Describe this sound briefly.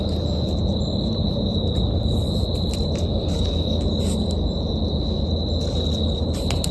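Insects trilling steadily on one high pitch, with scattered light clicks and rustles in between.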